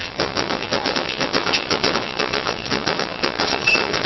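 Glasses clinking and knocking in quick succession, several sharp strikes a second, with a brief ringing tone now and then, as glasses are washed and set down at high speed.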